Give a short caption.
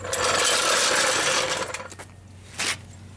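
Metal clanks, clicks and knocks from hand work on a Jeep Wrangler YJ's rear axle sitting on a floor jack.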